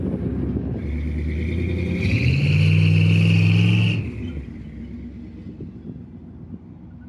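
Small-block Chevy V8 in an S10 Blazer revving under load, rising in pitch and getting louder until about four seconds in, then dropping away and fading out.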